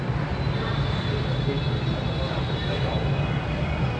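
Steady background road-traffic noise, an even low rumble with no distinct events.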